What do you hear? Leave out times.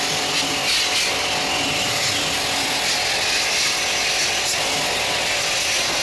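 High-pressure washer running, its motor going under the hiss of the water jet blasting the fins of an air-conditioner coil.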